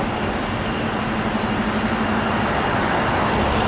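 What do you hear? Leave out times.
Steady city road traffic.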